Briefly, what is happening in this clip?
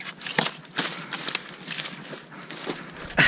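Wet kelp fronds rustling and crackling as handfuls are pulled aside and lifted.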